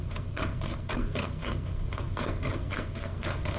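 Tarot cards being shuffled by hand: a quick, irregular run of crisp clicks and slaps as the cards strike one another, over a low steady hum.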